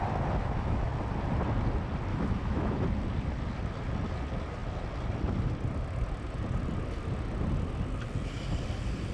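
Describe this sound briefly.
City street traffic heard from a bicycle-mounted camera.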